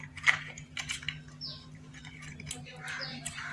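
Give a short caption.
Light plastic clicks, taps and scraping as the white plastic housing of a small rechargeable LED torch is handled and its parts are pressed back together.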